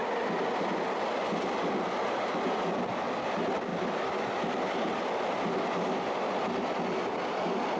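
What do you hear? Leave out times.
JR Freight EF210 'Momotaro' electric locomotive and its container freight train passing close by.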